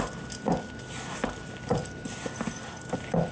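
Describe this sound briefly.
Wooden spoon stirring a dry oat-and-flour mixture in a stainless steel bowl, knocking and scraping against the metal sides.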